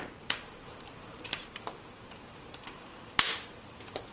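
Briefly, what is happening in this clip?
Wood fire crackling in an open fireplace.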